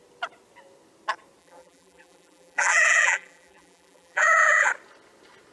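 Great crested grebe calls: two loud, harsh, braying calls, each about half a second long and about a second and a half apart, after a few short faint ticking notes.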